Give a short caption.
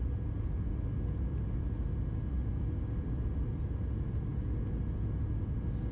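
Steady cabin noise of an Airbus A319 in flight, heard from a window seat: a dense, even rumble of engines and airflow with a faint steady hum above it.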